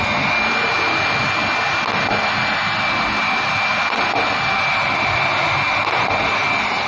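At-home IPL hair removal handset running, its cooling fan giving a steady hiss with a thin high whine. Three times, about two seconds apart, it gives a pair of sharp clicks as it fires a flash.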